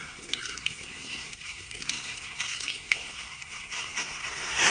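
Water dripping and trickling out of a plastic bag of pebbles being rinsed, with scattered small clicks and a brief louder rush of noise near the end.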